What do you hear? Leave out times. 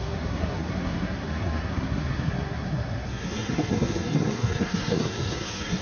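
Low steady rumble of a limousine moving slowly, with indistinct voices in the background.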